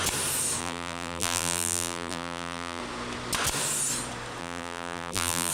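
Pneumatic staple gun firing four times into the glued MDF panels of a speaker box: each shot is a sharp snap followed by a short hiss of exhausting air. A steady low hum runs underneath.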